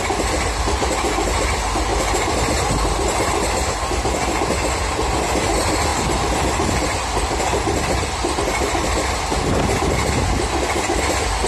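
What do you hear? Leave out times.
A train hauled by an electric locomotive, with a rake of yellow coaches, passing close by: the wheels running on the rails.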